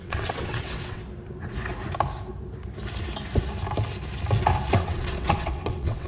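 Cloth wrapped around strained sour cream being unfolded by hand: faint rustling of fabric in several stretches, with a few light clicks.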